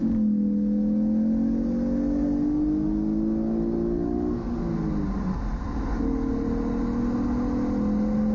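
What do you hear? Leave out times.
A 2014 Camaro RS's 3.6-litre V6 accelerating hard at full throttle, heard inside the cabin.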